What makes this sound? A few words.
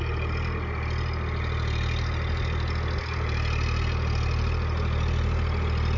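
tractor engine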